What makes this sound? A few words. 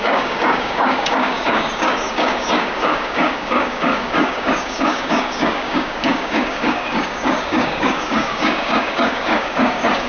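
steam locomotive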